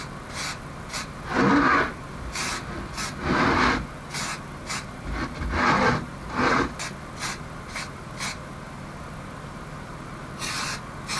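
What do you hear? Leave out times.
Aerosol can of matte black spray paint: the mixing ball rattles fast as the can is shaken.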